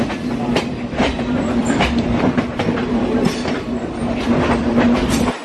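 Train wheels clicking over rail joints about twice a second over a steady running rumble and hum, heard from the open door of a moving local train as a train of coaches passes on the next track. The low rumble and hum drop out suddenly near the end.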